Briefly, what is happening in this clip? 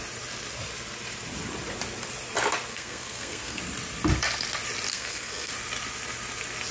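Turkey bacon strips and sausage patties sizzling on an electric griddle.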